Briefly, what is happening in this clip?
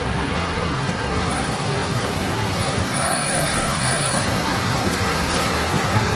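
Road traffic noise: vehicles passing on a busy street.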